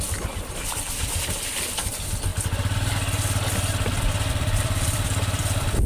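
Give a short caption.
Motorcycle engine running at low speed on a rough dirt road.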